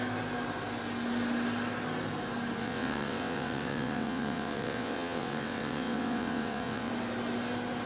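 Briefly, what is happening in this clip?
1981 Hoover Concept 1 Power Drive upright vacuum cleaner (model U3103) running while being pushed back and forth over carpet: a steady motor hum whose pitch wavers slightly.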